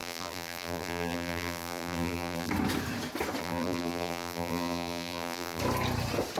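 A group of pigs grunting and eating at a feed tray, with a sharp knock about two and a half seconds in and a few lighter clicks near the end.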